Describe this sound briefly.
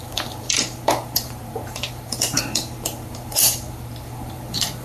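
Scattered light clicks and taps of a phone in a plastic case being pressed into the clamp arms of an aluminium bike phone mount.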